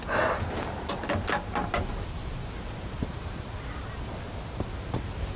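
A brief rustle, then a quick run of sharp clicks and knocks, the loudest sounds here; near the end a bicycle bell rings once, short and high.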